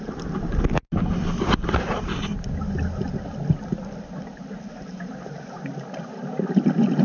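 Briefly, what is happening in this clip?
Scuba diver breathing through a regulator underwater.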